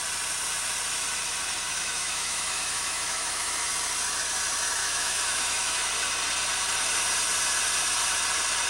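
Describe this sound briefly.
Bernzomatic hand torch flame hissing steadily as it heats a brass clock barrel and ring so the solder will flow for sweat soldering. The hiss grows gradually louder.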